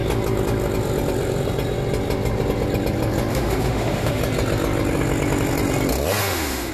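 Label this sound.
chainsaw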